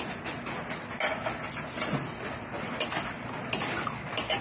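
Spoons clinking and scraping on ceramic plates during a meal, a handful of scattered light clicks, the sharpest about a second in.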